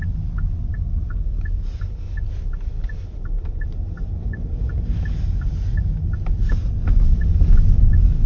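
A car's turn-signal indicator ticking steadily, about three clicks a second, over the low rumble of the car rolling along heard from inside the cabin; the rumble grows louder near the end.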